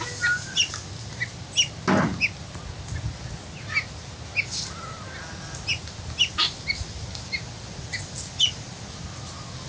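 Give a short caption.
Free-ranging hens and a rooster clucking softly and sparsely while they forage.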